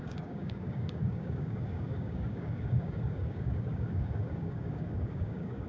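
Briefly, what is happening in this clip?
Steady low rumble with a light hiss, heard from inside a car's cabin, with a few faint clicks early on.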